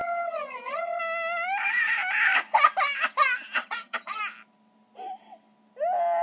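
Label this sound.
baby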